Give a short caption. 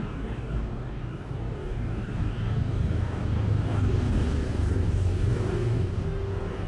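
Motor traffic on a city road, vehicles passing with a steady engine and tyre noise.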